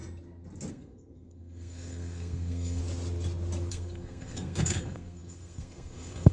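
A van's engine idling with a steady low hum, with a few sharp clicks and knocks near the end.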